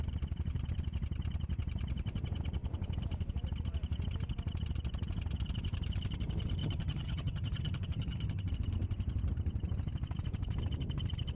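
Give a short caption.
A boat engine running steadily, with a fast, even knocking beat and a steady high whine over it.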